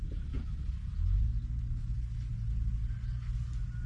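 Wind rumbling on the camera's microphone, a low buffeting that grows stronger about a second in and holds. A faint thin whistle-like tone appears near the end.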